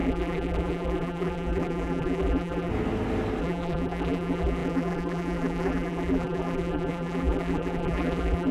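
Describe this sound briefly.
Combine harvester running steadily while harvesting wheat, heard from the operator's seat: an even machine drone with a steady held tone over it.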